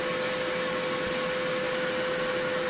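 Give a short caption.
Shop vac running steadily with a constant whine, its hose sucking up the PVC thread cut from the record blank by the lathe's stylus.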